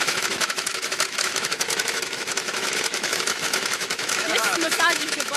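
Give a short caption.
Plastic shopping cart carrying a rider, pushed over paving.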